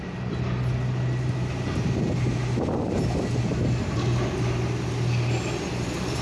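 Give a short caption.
A C2-class Alstom Citadis tram approaching along the street and slowing to a stop at the platform.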